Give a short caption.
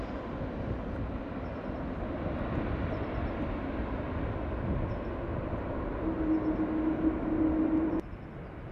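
Jet airliner engines heard as the plane passes close.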